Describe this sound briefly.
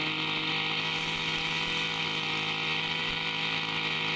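Maru 26 two-stroke brush cutter engine (26cc) being run up at high throttle and held steady.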